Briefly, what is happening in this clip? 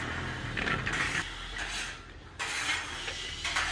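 Boiled in-shell peanuts pouring out of the cooker's lifted basket and sliding over stainless steel, a rattling, rustling clatter that comes in several surges, with a low steady hum underneath.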